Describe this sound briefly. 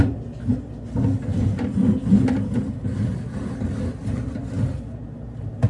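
Dishes being hand-washed in a stainless steel sink: scattered clinks and knocks of dishes and utensils, and sponge scrubbing on plastic, over a steady low hum.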